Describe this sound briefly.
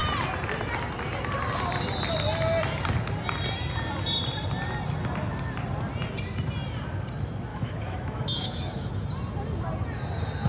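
Echoing volleyball hall during a rally: many players and spectators shouting and calling, with sharp smacks of volleyballs being hit and bouncing on the court floors. Short high-pitched tones cut through now and then.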